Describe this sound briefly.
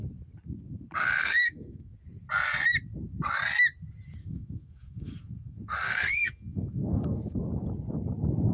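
Curlew calls.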